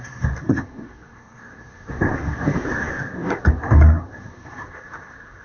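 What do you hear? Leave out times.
Handling noise from unpacking: cardboard and plastic packaging rustling and knocking in irregular bursts.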